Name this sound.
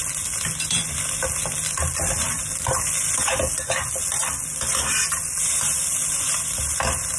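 stir-frying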